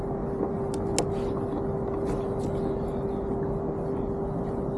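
Steady hum of a fishing kayak's trolling motor, one constant mid-pitched tone over low rushing water noise as the kayak moves at trolling speed, with a few light clicks about one and two and a half seconds in.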